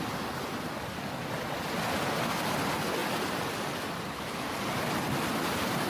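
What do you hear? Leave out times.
Red Sea waves washing onto a rocky shore.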